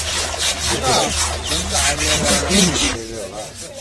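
Rhythmic scrubbing of an elephant's hide during its river bath, about three to four rasping strokes a second, stopping abruptly about three seconds in.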